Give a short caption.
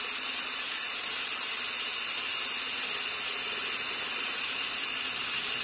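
Mollar CDID20500 cordless drill with a brushed (carbon-brush) motor running steadily as a Sutton twist bit cuts into the steel of a used brake pad.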